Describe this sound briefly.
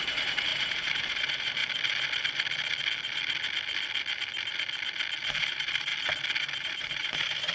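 A radio-controlled helicopter just after landing.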